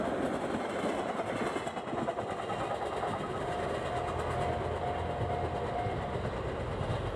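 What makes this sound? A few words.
level crossing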